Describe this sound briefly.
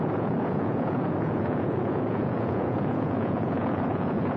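Saturn V rocket's five F-1 first-stage engines firing at liftoff.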